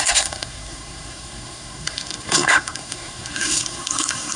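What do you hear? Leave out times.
Hard plastic heart-shaped makeup case handled over a glass slime dish.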